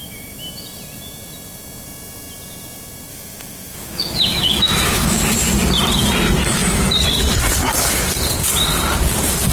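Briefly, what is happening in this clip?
Birds chirping in short, high calls in woodland.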